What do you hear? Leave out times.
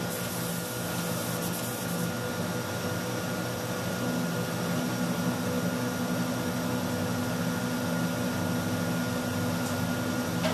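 Steady hum of woodworking shop machinery running idle, no cut being made, with a few sharp knocks as panels are handled on the steel saw table.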